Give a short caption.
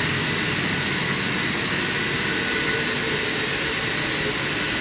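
Steady roar of a KJG sewage-sludge dryer plant running, the thermal-oil heater's burner and the dryer's motors together, with a faint steady high whine.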